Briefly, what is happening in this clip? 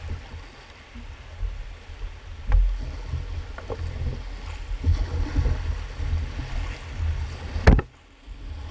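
Double-bladed paddles splashing and river water rushing past an inflatable kayak as it is paddled through a riffle, over a steady low rumble on the microphone.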